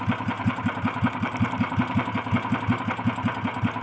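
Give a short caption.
Small boat engine of an outrigger boat running steadily at idle, with an even, rapid chugging pulse.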